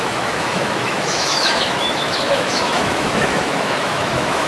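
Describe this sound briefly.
Steady outdoor street hum with small birds chirping in three short runs of quick high notes.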